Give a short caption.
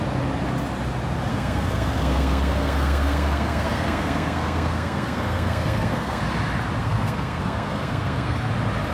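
Road traffic noise.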